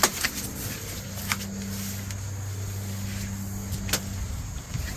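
A steady low mechanical hum that fades in and out, with scattered sharp light clicks and taps.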